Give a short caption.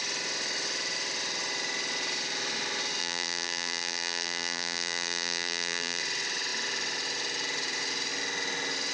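Nova DVR XP wood lathe running with a steady whir while a gouge shaves the outside of a spinning she oak bowl.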